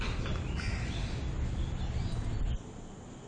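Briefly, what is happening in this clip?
Crows cawing.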